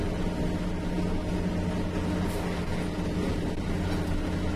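Scania truck's diesel engine running steadily under way, heard from inside the cab, with an even engine drone that holds one pitch.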